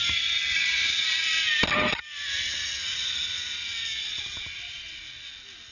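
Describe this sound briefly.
Zip line trolley pulleys whirring along the steel cable.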